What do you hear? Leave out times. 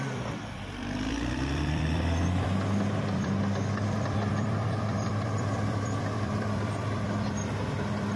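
Caterpillar D6R XL bulldozer's diesel engine running steadily.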